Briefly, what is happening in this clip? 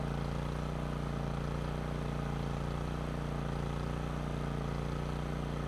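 Cub Cadet RZTL zero-turn mower's 24-horsepower engine running.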